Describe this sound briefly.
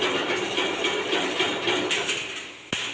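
Chain-link (jaali) wire mesh machine running, its forming head spinning wire into a zigzag spiral with a steady mechanical noise.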